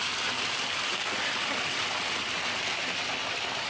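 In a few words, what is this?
pool waterfall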